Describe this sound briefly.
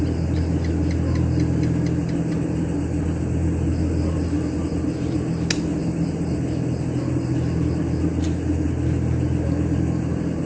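A steady low mechanical hum with crickets chirping faintly in rapid pulses, broken by about five sharp clicks.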